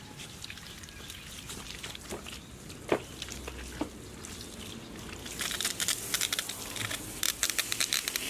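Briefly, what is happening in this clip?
Water from a garden hose splashing into yellow rubber boots and pouring back out as they are rinsed.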